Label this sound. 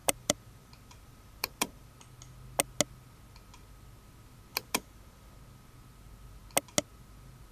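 computer mouse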